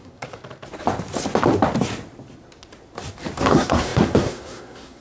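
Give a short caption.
Footsteps and scuffing on a stage floor in three short bursts of irregular knocks, with quiet gaps between them.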